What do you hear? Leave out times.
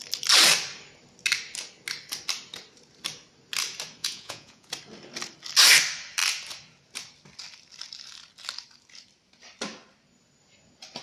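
Two-colour pad printing machine being handled and adjusted.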